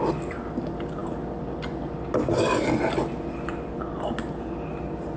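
A person chewing a mouthful of Oreos soaked in milk, with a metal spoon knocking and scraping now and then in a ceramic bowl. A short sharp knock comes about two and a half seconds in.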